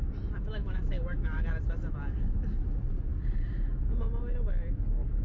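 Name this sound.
car interior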